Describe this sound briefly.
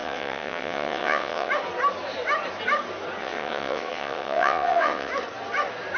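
Crowd of spectators chattering, with a dog yipping in quick runs of short barks, three bursts spread through the clip.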